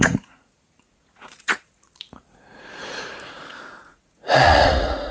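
Close-miked kissing and wet mouth sounds from a man: a loud smack at the start and a few small lip clicks, then a soft inhale and a heavy breath out near the end.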